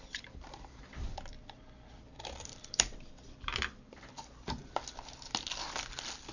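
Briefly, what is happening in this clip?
Cardboard and paper card-box packaging being torn open and crinkled by hand, in several rustling stretches, with sharp clicks and knocks as the boxes are handled.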